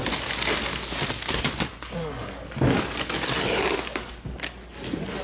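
Plastic stretch wrap crinkling and tearing as it is pulled off a pallet of cardboard boxes, with scattered sharp crackles and knocks.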